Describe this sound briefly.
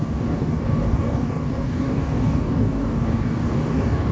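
Alstom NS-16 rubber-tyred metro train running between stations, heard from inside the driver's cab.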